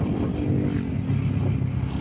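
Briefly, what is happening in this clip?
Motorcycle under way on the road: engine running steadily under a constant rush of wind and road noise.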